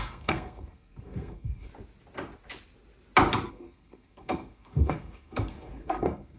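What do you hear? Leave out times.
Screwdriver backing the screws out of a door latch faceplate on the edge of a door: irregular clicks, scrapes and knocks of the metal tool on the screws and plate.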